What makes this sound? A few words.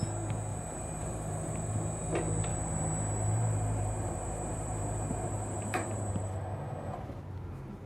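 lathe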